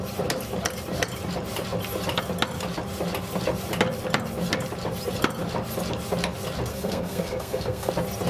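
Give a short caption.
Mechanical power hammer striking red-hot steel on its anvil in a fast, even run of sharp blows, over the steady hum of a running machine.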